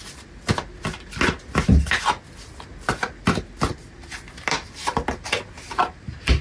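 Tarot deck being shuffled by hand: a run of irregular card rustles and clicks, with a few dull thuds of the deck.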